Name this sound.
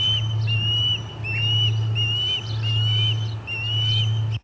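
osprey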